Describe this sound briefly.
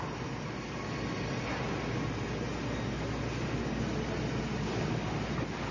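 Sawmill machinery running: log chain conveyors and rollers carrying logs, a steady loud mechanical clatter with a few sharp knocks through it.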